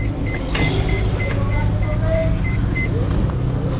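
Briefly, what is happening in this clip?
Rapid, evenly spaced high-pitched beeping from a minivan's automatic sliding door, over a steady low hum.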